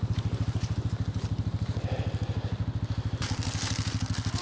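Quad bike engine idling close by: a steady, evenly pulsing low throb. A louder hiss of noise comes in over it in the last second or so.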